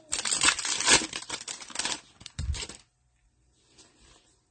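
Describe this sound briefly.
Cellophane wrap, cardboard and foil card packs of a Panini Prizm blaster box being torn and crinkled open by hand.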